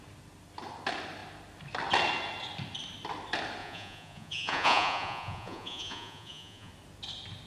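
Squash rally: the ball struck by a racket and hitting the wall, in pairs of sharp knocks about a third of a second apart, every second or so, with short squeaks of shoes on the court floor.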